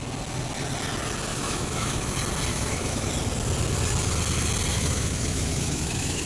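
A vehicle passing by: a rumble that swells to its loudest about five seconds in, then fades away.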